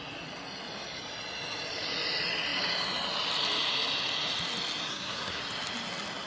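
Model diesel locomotive and its hopper cars running past close by: a steady running noise that swells as the locomotive draws level about two seconds in, then eases off as the cars roll by.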